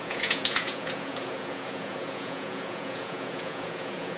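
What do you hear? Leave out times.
Aerosol spray-paint can fired in short bursts.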